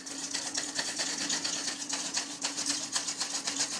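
A hand-operated stainless steel flour sifter working flour through its mesh, making rapid, even clicking and rasping, several strokes a second.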